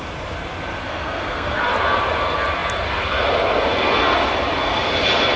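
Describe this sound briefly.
The twin CFM56 turbofan engines of an Airbus ACJ319 (A319-115/CJ) run at takeoff power as the jet lifts off and climbs past.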